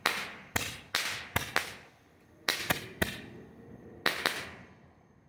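Boomer Fireworks Color Pearl with Bang Roman candles firing: about a dozen sharp bangs, each echoing away, coming irregularly in quick clusters and stopping about four and a half seconds in.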